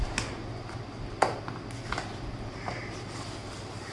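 Cardboard shipping box being opened by hand: a cutter blade slitting the packing tape and the flaps being pried and folded open, giving a few sharp cardboard snaps and crackles, the loudest about one and a half seconds in.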